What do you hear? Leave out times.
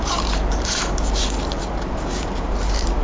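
Carbon fibre tripod legs being extended by hand: faint rubbing, scraping and small clicks as the leg locks are worked and the tube sections slide out.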